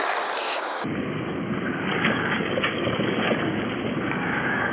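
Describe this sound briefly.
Running river water with splashing from a hooked cherry salmon thrashing at the surface.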